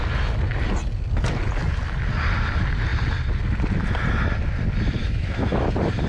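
Wind buffeting the microphone of a mountain bike's camera during a fast descent on a dirt singletrack. Under it are the tyres rolling over dirt and the bike rattling over bumps, with a couple of sharp knocks about a second in and again near the end.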